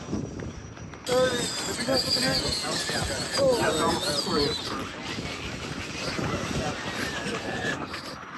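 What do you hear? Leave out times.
Electric drive motor of a 2.2 motor-on-axle RC rock crawler whining as it climbs granite boulders.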